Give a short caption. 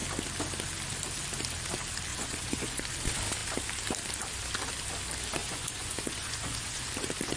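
Steady rain falling, an even hiss thick with the ticks of separate drops striking close by; a couple of drops stand out louder.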